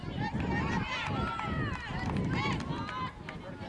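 Several high-pitched voices shouting and calling at once across a girls' soccer field, overlapping throughout, over a steady low rumble.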